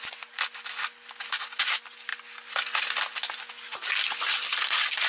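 Dull old knife blade scraping and slicing through clear packing tape on the edge of a cardboard box: a run of short, irregular scratches and clicks, busier near the end.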